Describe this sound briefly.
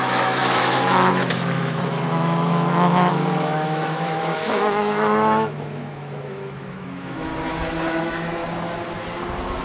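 The Mercedes-Benz CLK DTM (C209)'s naturally aspirated 4.0-litre AMG V8 racing engine running at high revs, its pitch climbing and dropping through gear changes. It grows loud in three swells as the car passes.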